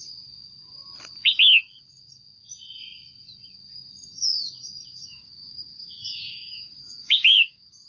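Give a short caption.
Female red-whiskered bulbul calling.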